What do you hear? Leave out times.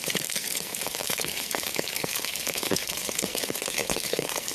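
Rain falling: a steady hiss with many close drops landing as sharp, irregular taps.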